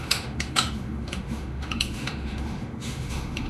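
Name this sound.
microphone parts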